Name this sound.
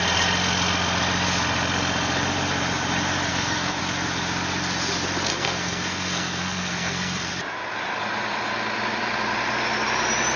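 truck engine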